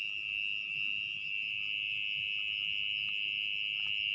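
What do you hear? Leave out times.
Mole cricket calling from its burrow: a loud, continuous high trill.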